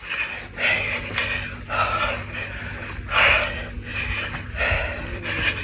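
A woman breathing hard in short, quick puffs, about one and a half a second, from the exertion of repeated skater jumps.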